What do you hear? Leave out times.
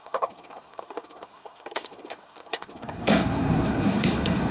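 Small scattered clicks and taps of a Phillips screwdriver and tweezers working tiny screws out of a smartphone's inner frame.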